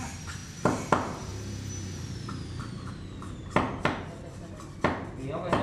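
Hammer striking wood: about six sharp knocks in three rough pairs, near the start, in the middle and near the end.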